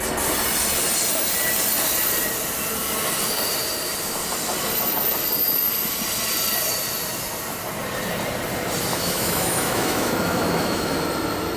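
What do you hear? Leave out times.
Two Amtrak passenger trains passing each other on adjacent tracks, with the loud, steady rumble of wheels on rail and thin, high wheel squeal.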